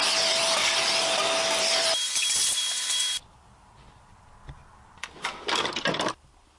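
Shop vacuum running, its hose nozzle sucking dust out of an electric motor end cap: a steady rushing whine that changes to a higher tone about two seconds in and cuts off suddenly about three seconds in. Then a few light clicks and a short rattle near the end, as a steel tool chest drawer is opened.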